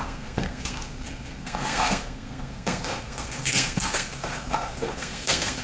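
Hands handling cardboard trading-card boxes: a small box set down on a glass counter, then a larger box lifted out of a plastic bin. Scattered taps, scrapes and rustles, the loudest about three and a half and five and a half seconds in.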